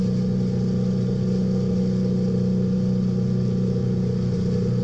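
Boat engine running at a steady speed, a loud, even drone that holds one pitch.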